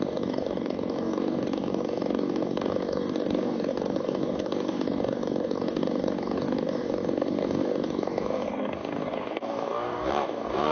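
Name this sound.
chainsaw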